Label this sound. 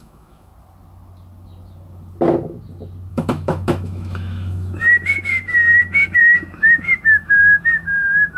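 whistling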